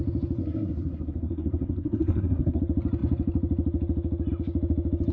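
Honda 400EX's single-cylinder four-stroke engine idling steadily: a fast, even putter, a little over a dozen firing pulses a second.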